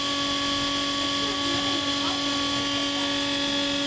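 Steady engine-room machinery hum with a strong constant low tone and fainter higher tones above it, holding an even level throughout. Faint voices can be heard in the background.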